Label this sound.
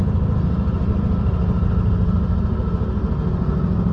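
boat motor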